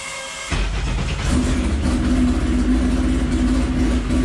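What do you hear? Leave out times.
The race car's engine catching and running: a steady whine, a little rough turning-over.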